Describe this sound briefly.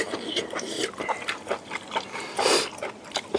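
Close-up eating sounds.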